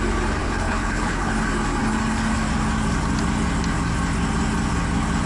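Chevrolet Camaro ZL1's supercharged 6.2-litre LT4 V8 idling steadily.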